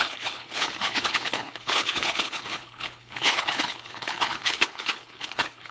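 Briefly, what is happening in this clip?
Paper microwave pork-rind bag being unfolded and shaken, crinkling in several bursts.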